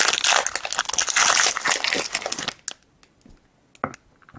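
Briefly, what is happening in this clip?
Cardboard and plastic being torn and crinkled as a sealed box of 2015 Panini Playbook football cards is ripped open and its foil-wrapped pack handled.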